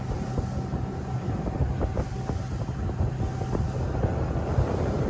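A small fibreglass outboard boat under way, with engine and rushing water and wind buffeting the microphone, mixed with the jet-engine noise of an airliner passing low overhead. The whole growing slowly louder.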